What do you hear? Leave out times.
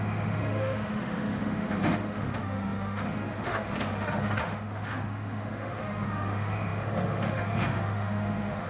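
Hitachi EX200-1 hydraulic excavator's diesel engine running steadily while it works, with scattered sharp clanks and knocks from the machine several times.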